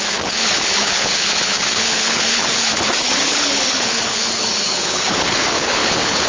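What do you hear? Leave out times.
S550 hexacopter's electric motors and propellers running with a steady hum and a thin high whine, picked up at close range by the camera on the craft. Gusts of wind rush over the microphone in places, and the pitch wavers as the craft manoeuvres.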